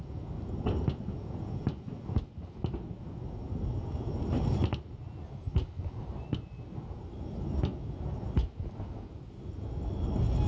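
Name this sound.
fireworks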